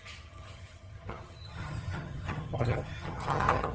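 Indistinct voices over a low rumble, with a brief tone right at the start.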